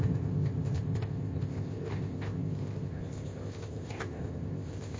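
Steady low drone of a moving train heard inside a passenger coach, with faint clicks and rattles over it.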